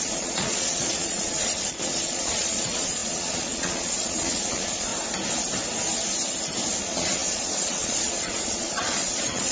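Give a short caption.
Chicken sizzling and frying in a steel wok over a high gas flame, a steady loud hiss. The metal spatula scrapes and knocks against the wok a few times as the meat is turned.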